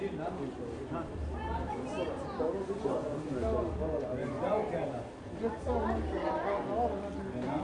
:jaramanah: :at another iraqi bakery: - twentyfour
Syria, 29 October 2008